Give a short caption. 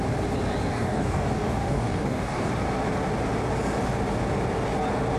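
Bombardier T1 subway train running through a tunnel, heard from inside the car: a steady loud rumble of wheels on track.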